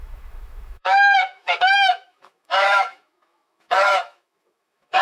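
An animal calling repeatedly: about six short, loud calls, each rising then falling in pitch, starting about a second in.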